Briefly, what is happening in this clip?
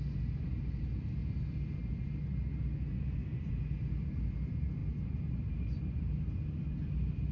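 Steady low rumble of a Shinkansen bullet train running at speed, heard from inside the passenger car, with a faint steady whine above it.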